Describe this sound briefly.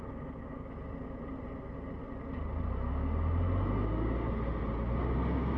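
John Deere tractor's diesel engine driving a Seppi M flail mulcher through dry grass and weeds.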